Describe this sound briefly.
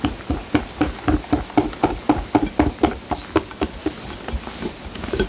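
A mixing utensil stirring and folding creamy cheesecake batter in a glass bowl.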